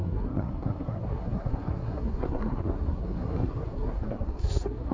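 Wind rushing over the microphone on a moving Yamaha Aerox 155 scooter, with its engine running underneath as a steady rumble. A short hiss near the end.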